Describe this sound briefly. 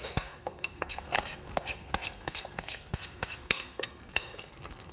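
A spoon scraping and tapping against glass bowls as thick chili sauce is scraped out onto noodles: many light, irregular clinks.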